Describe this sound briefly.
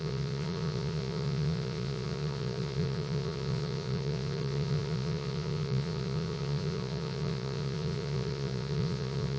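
Steady low hum with a constant rush of moving water, from the water circulation of a fish-farming tank.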